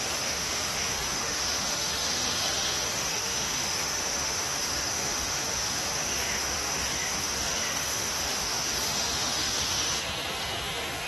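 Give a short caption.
Tropical rainforest ambience over a steady hiss.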